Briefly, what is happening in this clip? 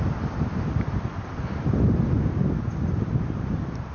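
Wind buffeting an outdoor camera microphone.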